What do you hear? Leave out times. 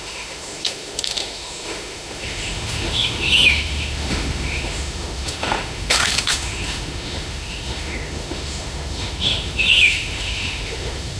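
Small birds chirping and twittering in garden trees, many short high calls scattered through.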